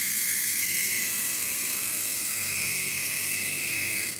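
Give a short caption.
Toy RC helicopter's small electric motors spinning its two stacked rotors: a steady high whine with a hiss of air.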